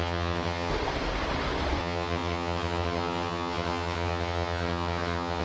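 Wind rumbling on the microphone over the steady rush of a shallow river running over a stony riffle.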